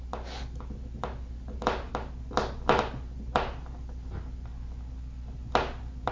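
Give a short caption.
Hand screwdriver turning a screw through a plastic mounting plate into a wall anchor.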